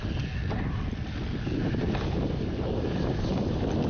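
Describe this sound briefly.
Wind rushing over the microphone of a camera on a moving mountain bike: a loud, steady low rumble with rattly noise mixed in.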